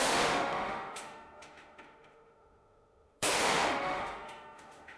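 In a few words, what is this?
pistol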